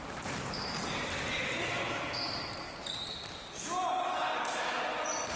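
Basketball game in a reverberant gym: the ball dribbling, players' running footsteps and several short, high sneaker squeaks on the court floor, with players' voices and a shout about three and a half seconds in.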